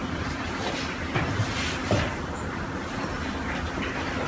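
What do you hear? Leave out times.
Steady low hum of a TBK electric heating and air-blow separating oven running with its blower fan on while it heats, with a few faint clicks.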